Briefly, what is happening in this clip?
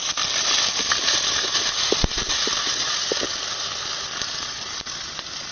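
Whole spices (bay leaves and cardamom) sizzling in hot oil in an aluminium pan.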